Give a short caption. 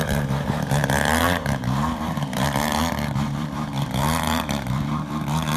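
Large-scale radio-controlled aerobatic plane's GP 123 engine and propeller, the revs rising and falling over and over as the plane hangs on its prop and manoeuvres.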